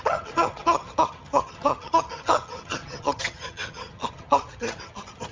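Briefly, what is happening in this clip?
A person's voice.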